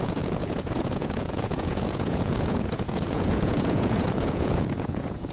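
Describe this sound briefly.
Wind buffeting a camera microphone on a moving Kawasaki KLR650, over a steady rumble from the bike and its tyres on a dirt track.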